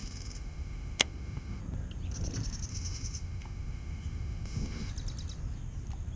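A bird giving three short, rapid high trills, a couple of seconds apart, over a low steady rumble, with one sharp click about a second in.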